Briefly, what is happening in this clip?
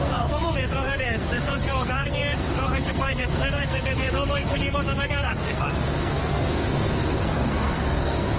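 Massey Ferguson 86 combine harvester running steadily while harvesting grain, a constant loud rumble of engine and threshing machinery heard from inside the cab. Men's voices talk over it in several stretches.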